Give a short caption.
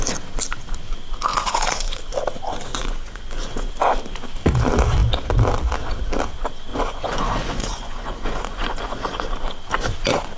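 Close-miked eating sounds: a person chewing tteokbokki rice cakes and biting into crispy fried dumplings. The chewing makes a dense, steady run of small mouth clicks and crunches.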